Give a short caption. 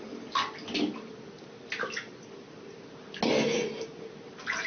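Kittens' paws splashing in shallow water in a bathtub: a string of short, separate splashes.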